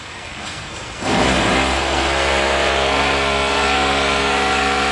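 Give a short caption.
Electric chipping hammer breaking out a brick wall. It runs in bursts.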